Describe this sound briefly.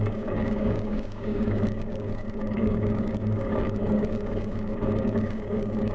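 Steady low rumble of a bicycle ride picked up by a bike-mounted camera: wind and road noise.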